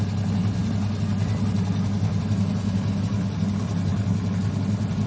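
Midea twin-tub washing machine's wash motor running, turning the newly fitted gearbox through the belt with the pulsator off, on a test run after the worn gearbox was replaced. A steady low hum that starts abruptly and stops at the end.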